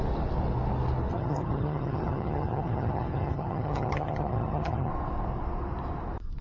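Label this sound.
outboard motor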